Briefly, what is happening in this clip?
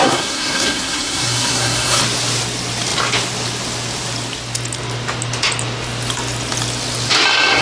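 Battered twigim deep-frying in a fryer of hot oil.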